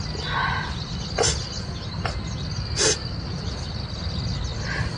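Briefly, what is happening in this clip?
Steady high-pitched insect drone.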